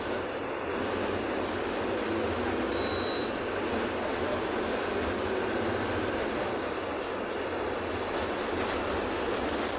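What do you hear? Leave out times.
Steady running noise heard from inside a moving city bus: engine and road noise.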